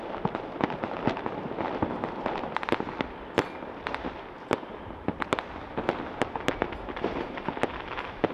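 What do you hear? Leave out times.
Fireworks and firecrackers going off all over a city at once.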